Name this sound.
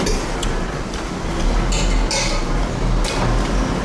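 spoon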